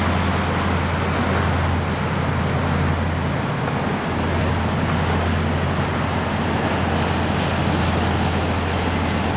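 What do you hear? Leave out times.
Inland cargo ship passing, its 800 hp Caterpillar diesel giving a steady low drone under the rush of churning water from the bow wave.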